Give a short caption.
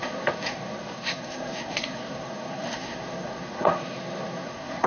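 Sharp knocks and light taps on a wooden cutting board as a fish fillet is handled.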